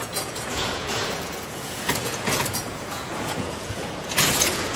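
Assembly-line factory noise: a steady hum with scattered metallic clicks and clatters from parts and fixtures being handled, the loudest rattle about four and a half seconds in.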